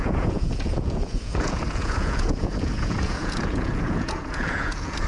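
Wind rushing over an action camera's microphone as a mountain bike rides fast down a dirt trail, with the steady rumble of the tyres on the dirt and scattered sharp clicks and knocks.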